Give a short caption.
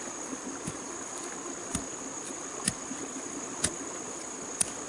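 Insects droning on one steady high note.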